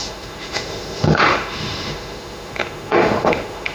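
Handling noise from a small box mod being turned over in the hands and set down: a few short clicks and knocks, the loudest about one and a half seconds in and another about three seconds in.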